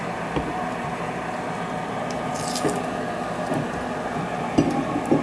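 Peeled mandarin segments being handled: a few faint soft taps and squishes over a steady low hum, the clearest two near the end.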